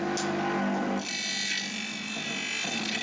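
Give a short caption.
Electric blade-sharpening grinder for wooden stick-making blades, running with a steady motor hum and scattered clicks from the hand-wheel feed.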